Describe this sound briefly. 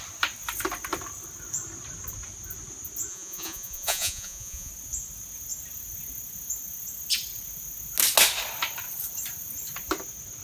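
An HDPE slingshot shooting 3/8-inch steel balls.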